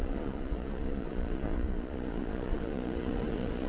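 New York City subway N train pulling into the station, its wheels on the track giving a loud, steady rumble.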